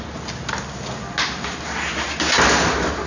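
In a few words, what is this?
room tone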